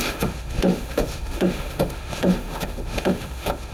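Hand squeegee strokes on wet window-tint film over car rear glass, a short sharp swipe about every 0.8 seconds.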